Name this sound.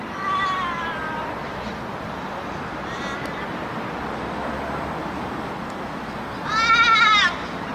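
animal call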